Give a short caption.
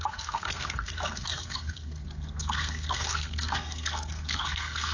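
Water splashing and sloshing in a sink as hands rub and rinse a baby monkey, with irregular drips and splashes over a steady low hum.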